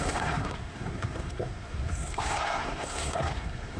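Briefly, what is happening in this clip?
Paddle strokes in water from a pontoon-boat paddle.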